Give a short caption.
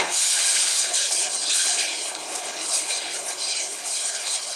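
Metal spoon stirring sugar and water in a stainless steel saucepan, scraping and clinking against the bottom and sides of the pan.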